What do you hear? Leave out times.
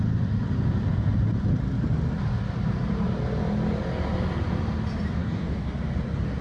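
Motorbike taxi ridden through city traffic: the engine running with road and wind noise.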